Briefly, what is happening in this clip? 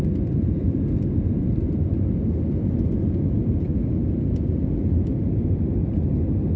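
Jet airliner cabin noise during the climb after takeoff: a steady, low rumble of engines and rushing air, heard from inside the cabin.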